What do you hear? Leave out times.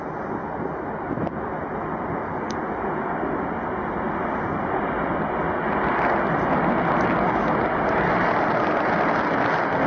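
Rockwell B-1B Lancer's four afterburning turbofan engines at takeoff power on the takeoff roll.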